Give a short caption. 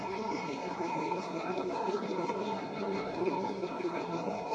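Rockwell 70-400 drill press running, a steady motor hum with several even tones and no change in speed.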